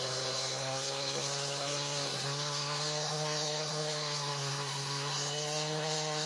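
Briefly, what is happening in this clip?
Husqvarna 450e two-stroke chainsaw revved a few times.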